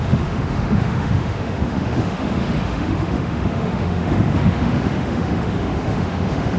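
Wind buffeting the microphone in a loud, uneven low rumble, over the steady noise of a city street with traffic.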